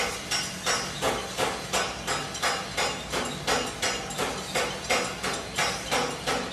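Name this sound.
flour mill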